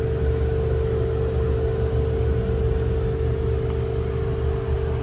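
A steady mechanical hum with one constant mid-pitched tone over a low drone.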